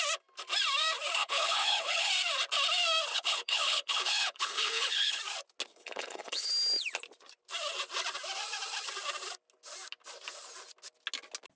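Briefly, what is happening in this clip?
Cordless drill spinning a carbide burr to enlarge a drilled hole, grinding with a wavering squeal and starting and stopping many times.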